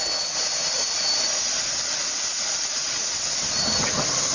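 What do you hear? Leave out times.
Loud steady hiss of steam from a 15-inch-gauge, one-third-scale steam locomotive moving slowly over the yard's pointwork.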